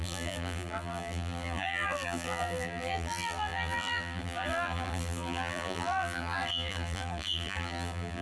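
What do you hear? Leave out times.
Several voices shouting and calling out over a steady low hum, with a few sharp smacks.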